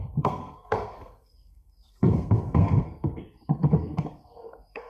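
Knocks and clunks from a plastic rice cooker's lid as a hand handles it and presses it shut: two sharp knocks in the first second, then a quick run of them after a short pause.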